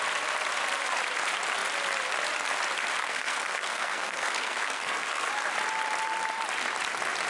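A large audience applauding steadily, a dense even patter of many hands clapping.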